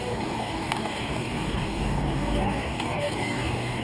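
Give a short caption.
Steady splashing hiss of a pond's aerator fountain.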